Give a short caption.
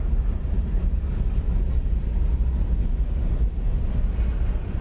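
Freight train of CSX open-top coal hopper cars rolling past, steel wheels on rail making a steady, loud rumble with some clatter.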